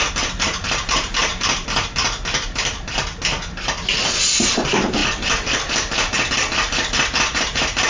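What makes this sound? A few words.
air engine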